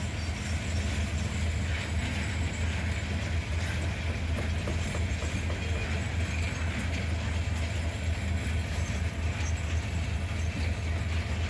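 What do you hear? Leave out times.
Diesel locomotive's engine running steadily with a low, even rumble, the locomotive standing or barely moving.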